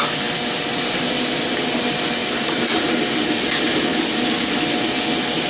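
N scale model train running on the layout: a steady hiss and hum with three short, sharp clicks, one just after the start and two close together about three seconds in.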